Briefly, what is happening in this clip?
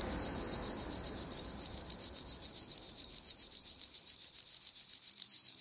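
A struck match flaring.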